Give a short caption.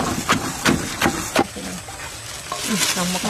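Wooden pestle pounding shredded green papaya salad in a clay mortar.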